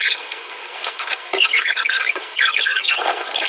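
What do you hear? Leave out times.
Scouring pad scrubbing a soapy bathtub wall and rim, rubbing and squeaking in quick irregular strokes.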